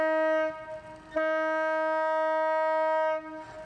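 Fishing trawler's horn sounding long, steady blasts: one ending under a second in, then another of about two seconds. This is the boat signalling its departure from port.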